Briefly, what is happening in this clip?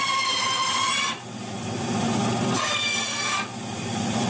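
Bandsaw with a half-inch blade running while a weathered cedar fence board is dragged sideways across the blade to scrape its face rough. Each pass makes a high-pitched scream over the motor's steady hum, about five passes in all.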